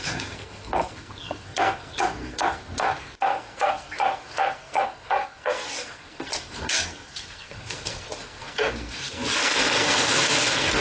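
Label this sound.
chopping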